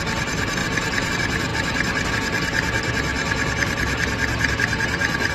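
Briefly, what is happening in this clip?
Metal lathe running while a cutting tool turns the face of a spinning metal plate.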